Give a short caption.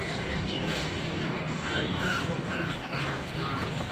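Birds calling in the background.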